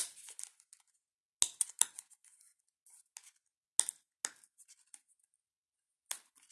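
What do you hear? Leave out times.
A small cardboard box being opened by hand and a plastic bag pulled out of it: scattered clicks and short tearing rustles.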